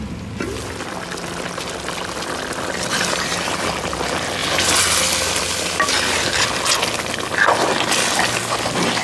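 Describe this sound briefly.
Whole small eggplants deep-frying in hot oil in a wok.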